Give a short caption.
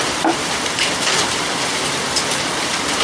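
Steady rain: an even hiss with sharp, irregular taps of single drops striking a surface close by.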